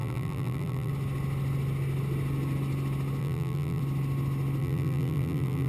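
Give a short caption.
Robinson R44 helicopter running, heard from inside the cabin: a steady hum of the Lycoming six-cylinder piston engine and rotors.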